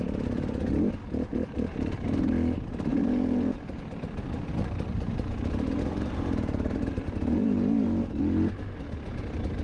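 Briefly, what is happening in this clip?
KTM 300 XC-W two-stroke single-cylinder dirt bike engine revving hard and falling back over and over as it is ridden along a trail.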